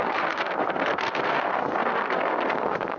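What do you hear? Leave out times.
Wind buffeting the camera microphone: a loud, steady rushing noise that flutters irregularly.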